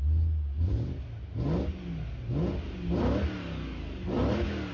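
2009 BMW E92 M3's S65 V8, with an Eisenmann cat-back exhaust, revved while parked. It gives several short throttle blips, each rising and falling in pitch, and drops back to idle between them.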